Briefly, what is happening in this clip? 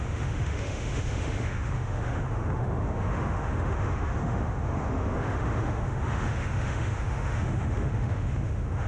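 Wind rushing over a helmet-mounted camera's microphone during a ski descent, a steady low rumble.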